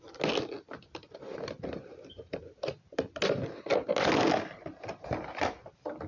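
Handling noise: a run of short knocks and thunks, with a denser burst of rustling about four seconds in.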